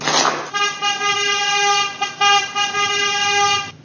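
A car horn held for about three seconds, one steady tone broken by a couple of very short gaps, after a brief rushing noise at the start.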